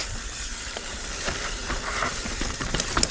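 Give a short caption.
Mountain bike descending a rough trail of roots and rocks: tyres and bike rattling with many small knocks, over a heavy rush of wind on the microphone.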